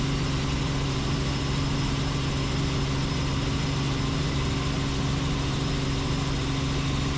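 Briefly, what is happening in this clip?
Helicopter engine and rotor noise: a steady, even drone with a constant low hum.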